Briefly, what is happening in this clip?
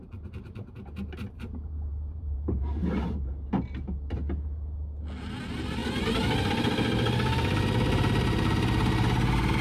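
Wooden bed slats knocking and clicking as they are handled.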